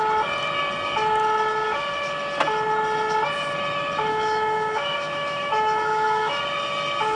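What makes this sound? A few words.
siren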